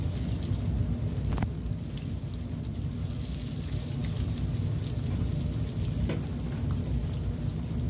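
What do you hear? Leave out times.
Hot oil sizzling and crackling steadily as mash dal (urad dal) pakora batter deep-fries in a pan, with a few sharper pops.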